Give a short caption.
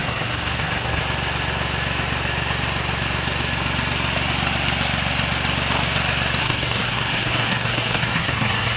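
Massey Ferguson 135 tractor engine running steadily at a constant speed under load, driving an irrigation water pump by a long flat belt.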